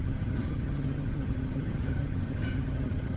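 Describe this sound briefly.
Steady low drone of machinery running throughout, with a few faint clicks over it.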